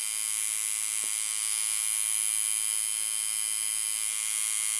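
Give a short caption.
Steady high-pitched electrical buzz with many overtones from a circuit driven by a pulse-width-modulation controller.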